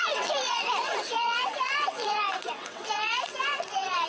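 Several high-pitched children's voices calling out and chattering over one another, in short rising and falling cries.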